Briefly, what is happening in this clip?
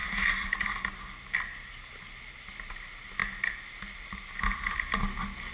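Jeep Cherokee XJ engine running at low revs as the off-road rig crawls down a rocky ledge, with knocks and scrapes of its tyres on rock now and then.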